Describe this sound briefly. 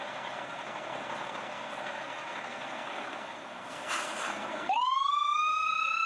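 2007 Spartan Gladiator fire engine's engine running.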